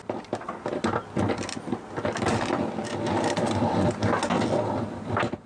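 Metallic clinks and rattles of a chrome pull-out shower tap and its braided steel hose being handled and pushed into the tap hole of a stainless galley sink. Irregular clicks and knocks, the sharpest near the end.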